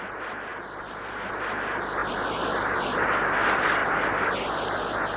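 Shallow river rushing over stones, a steady noise that grows a little louder towards the middle.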